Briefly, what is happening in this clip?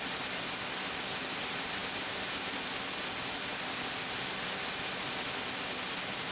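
Steady hiss from a light airplane's headset intercom and radio audio feed, with faint steady whining tones in it.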